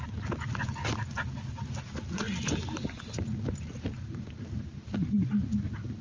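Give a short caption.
A dog panting.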